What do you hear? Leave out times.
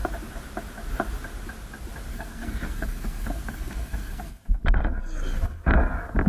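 Steady low rumble of wind and road vibration on a bicycle-mounted camera riding over paving slabs, with many small irregular rattling clicks.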